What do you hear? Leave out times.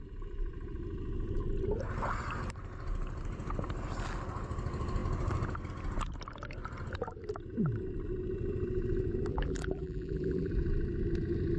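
Muffled underwater sound picked up by a camera held below the surface: a steady low rumble of churning water, with gurgling bubbles now and then.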